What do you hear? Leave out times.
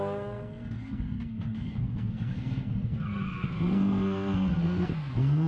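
Rally cars passing one after another at full throttle, among them a Renault Clio, an older BMW 3 Series and a Škoda Fabia, their engines rising in pitch through each gear with breaks at the gear changes. Tyres skid on the loose surface as they go by.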